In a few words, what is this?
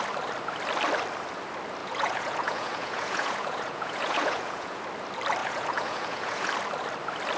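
noise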